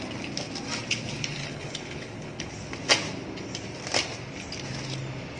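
Plastic parcel wrapping and bubble wrap crinkling and crackling as a package is cut open with a utility knife, with three sharp snaps, the loudest a little after two and a half seconds in.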